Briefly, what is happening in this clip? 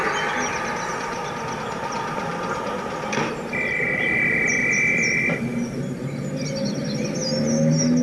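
Added railway ambience: birds chirping over a low background.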